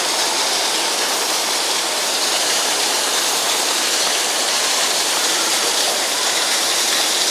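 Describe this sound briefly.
A steady, even rushing hiss with a few faint short calls or chirps over it.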